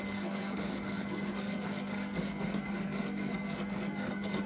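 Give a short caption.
Myford ML-7 lathe running on slow speed, its motor humming steadily as the turning tool takes a facing cut across a weld on a steel cup, with a rough scraping chatter; the weld is harder than the surrounding mild steel.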